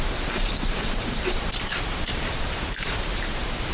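A person chewing potato chips: irregular crisp crunches, a few a second.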